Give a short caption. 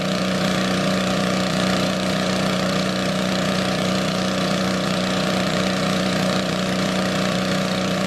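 Small engine-driven water pump running steadily, with the rush of water from its outlet jet.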